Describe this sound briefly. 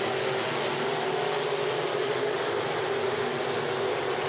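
A pack of sport modified dirt-track race cars with their engines running together in a steady drone, the pitch wavering up and down as the cars go through the turns.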